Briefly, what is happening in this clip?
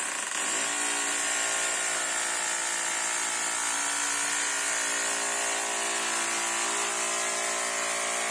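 Electric hammer drill boring a hole into a wall, running steadily at full speed.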